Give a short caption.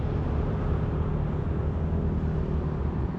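Steady road traffic: cars and pickups passing, with a continuous engine hum and tyre noise.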